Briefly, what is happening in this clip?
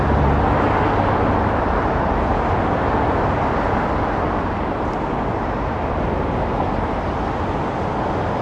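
Night-time city ambience: a steady, distant hum of traffic across the city.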